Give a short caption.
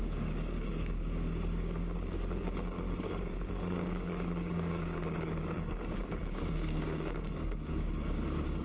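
Briggs & Stratton LO206 kart's single-cylinder four-stroke engine running at racing speed, heard from on board the kart. Its pitch rises and falls gently several times as the kart brakes and accelerates through the corners.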